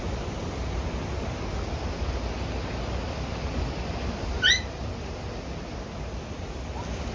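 Steady outdoor rushing noise with one short high-pitched squeak about four and a half seconds in.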